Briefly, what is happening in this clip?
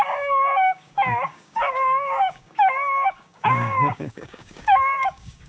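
A pack of rabbit-hunting beagles baying and howling, many drawn-out calls in quick runs with short pauses between.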